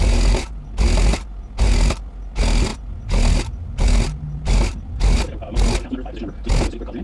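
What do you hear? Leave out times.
Handheld electric rug tufting gun running in short repeated bursts as it punches blue yarn into the backing cloth.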